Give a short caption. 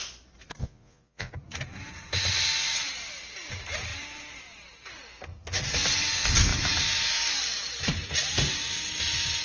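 Small cordless electric screwdriver backing screws out of a laptop's plastic bottom panel.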